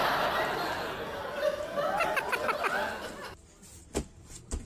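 People laughing: a loud mass of laughter that fades, then a quick run of short high-pitched laughs a little before halfway. After the laughter stops, two soft knocks are heard.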